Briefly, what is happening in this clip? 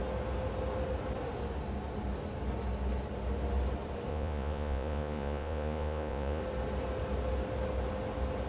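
Electric cooktop humming steadily under a pan of oil.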